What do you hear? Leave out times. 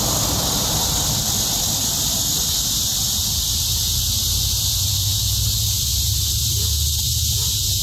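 Steady high-pitched chorus of insects in a backyard, over a low steady rumble.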